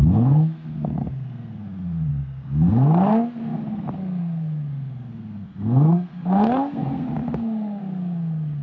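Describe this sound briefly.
Nissan 350Z's 3.5-litre V6 starting through an Invidia N1 exhaust on the stock Y-pipe.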